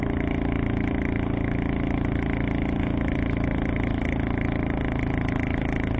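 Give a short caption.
Pulling garden tractor's engine running loud and steady at one speed, without revving.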